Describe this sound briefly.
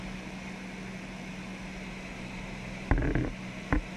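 Light aircraft's piston engine and propeller droning, with rushing air, heard from inside the cabin.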